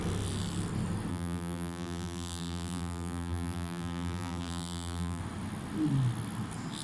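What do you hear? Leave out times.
Tattoo machine running steadily as it shades a tattoo, a low hum under a haze of background noise.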